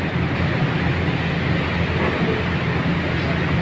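A steady low mechanical hum with an even hiss over it, like machinery running in the background, with no distinct tool strikes.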